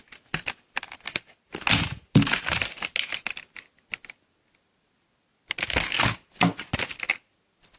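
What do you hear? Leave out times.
A white plastic VHS clamshell case being handled and opened and the cassette taken out: scattered clicks, snaps and crinkly plastic noise in several short bursts with silent gaps between.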